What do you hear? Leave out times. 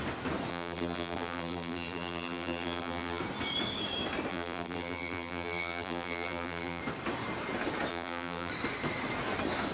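Loaded coal cars of a freight train rumbling steadily past on the rails.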